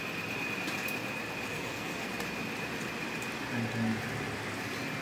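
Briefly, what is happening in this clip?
Steady background noise with a faint high-pitched whine, over which a few faint clicks and taps come from a replacement Lenovo G580 laptop keyboard being pressed and fitted into the laptop's frame.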